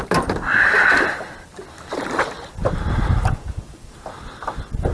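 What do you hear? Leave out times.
Scattered knocks and clatter of fishing gear in a small boat.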